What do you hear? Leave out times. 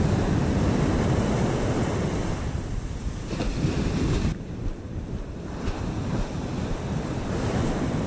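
Ocean surf breaking and washing around the shallows, with wind rumbling on the microphone.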